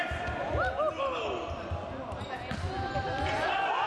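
Futsal ball being kicked and bouncing on a sports-hall floor: a series of short thuds that echo in the large hall, with players' shouts over them.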